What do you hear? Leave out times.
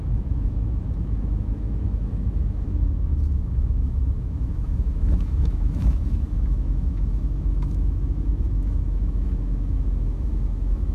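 Car driving: a steady low rumble of engine and road noise, with a faint engine note that drifts slightly up and down and a few faint ticks.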